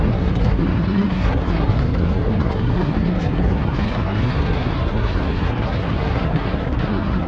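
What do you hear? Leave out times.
Steady wind rush on the microphone, with the engine and road noise of a Yamaha Aerox 155 VVA scooter ridden at highway speed.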